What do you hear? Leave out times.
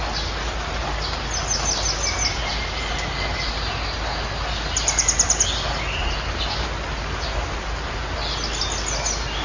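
Songbirds over a steady rush of water.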